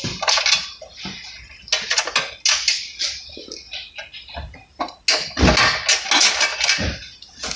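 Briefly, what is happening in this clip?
A ratchet wrench and socket clicking in short runs, with metal clinks, as bolts are backed out of a small engine's cover.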